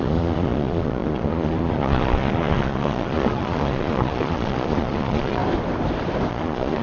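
Surf washing on the shore with wind buffeting the microphone: a steady, loud rushing that swells briefly about two seconds in.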